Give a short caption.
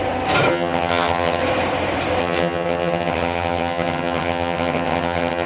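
Cat 336 Next Generation hydraulic excavator demolishing a brick building: its engine and hydraulics run steadily with a constant whine, while its demolition attachment breaks masonry.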